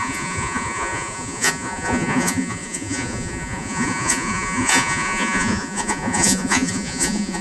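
Lock pick and tension tool working the pins of a Stalf cross-keyway garage lock: light, scattered metallic clicks and scrapes at irregular intervals, the sharpest click about five seconds in.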